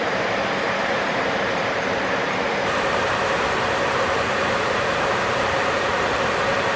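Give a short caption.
Steady cockpit noise of a B-52H Stratofortress in flight: its eight jet engines and the rushing air running as one even noise.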